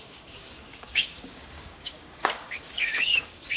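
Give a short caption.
An irregular series of about a dozen short, high-pitched animal calls and chirps, some coming in quick clusters, over a faint steady outdoor background.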